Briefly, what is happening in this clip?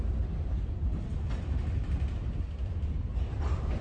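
Empty BNSF covered hopper cars of a grain train rolling past on the rails.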